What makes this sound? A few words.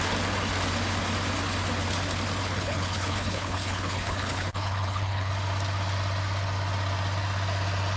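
tractor engine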